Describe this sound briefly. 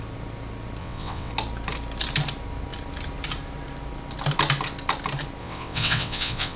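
Computer keyboard keys being tapped irregularly, single clicks and short quick clusters, over a faint steady hum.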